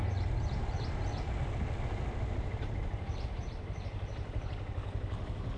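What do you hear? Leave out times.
Motorcycle running steadily on the road: a continuous engine and road noise, heaviest in the low rumble.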